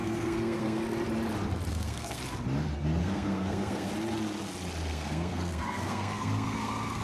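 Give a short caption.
Demolition derby trucks' engines revving hard under load, the pitch climbing, holding and dropping in several long pulls as the vehicles shove against each other, over the hiss of spinning tyres.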